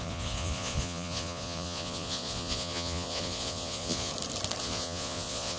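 Chicken chow mein sizzling in a frying pan on a Primus gas camping stove: a steady hiss with many fine crackles.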